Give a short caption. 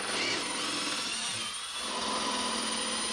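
Power drill-driver turning screws into the wooden plugs over the workbench top's screws, pulling the plugs out.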